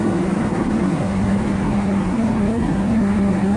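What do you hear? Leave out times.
Walnut processing machinery running steadily: an electric motor hum with a strong low tone under an even rushing noise.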